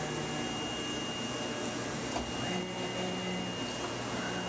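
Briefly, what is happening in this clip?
A 2013 Autometrix Advantage plotter/cutter running as it marks and cuts sailcloth with its rotary wheel.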